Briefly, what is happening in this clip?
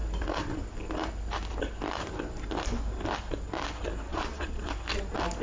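Close-up crunching of raw water spinach stems being bitten and chewed, with crisp snaps of stalks broken by hand.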